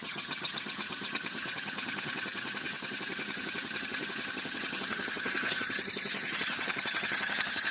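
Chinese V-twin flame-licker (vacuum) model engine running fast, with a rapid, continuous popping from both cylinders as each draws in its flame. The sound cuts in abruptly a moment in.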